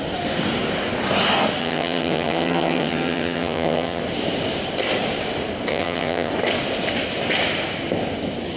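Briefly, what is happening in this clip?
Ice hockey skates scraping and carving on the ice, with sharp clacks of sticks and puck scattered throughout over a steady low rink noise.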